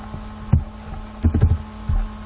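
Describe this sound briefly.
Computer keyboard and mouse clicks picked up as about half a dozen short, irregular low thuds, over a steady hum.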